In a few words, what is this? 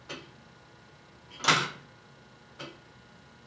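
tower clock bell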